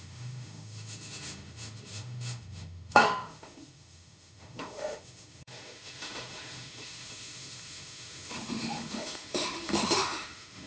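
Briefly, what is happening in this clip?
Stainless-steel kitchen containers clanking and clinking against each other as they are washed and stacked in a sink, with water running and splashing in between.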